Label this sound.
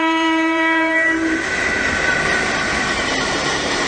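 train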